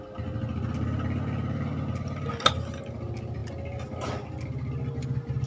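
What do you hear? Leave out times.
A motor engine running steadily, with a few sharp metal clicks from small engine parts being handled.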